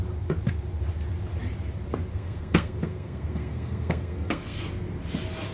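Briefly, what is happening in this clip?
Steady low rumble inside a moving O-Train diesel railcar, with irregular sharp clicks and knocks scattered through it.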